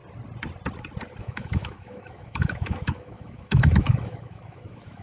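Computer keyboard being typed on: irregular, fairly sparse keystroke clicks, with a heavier thump a little under four seconds in.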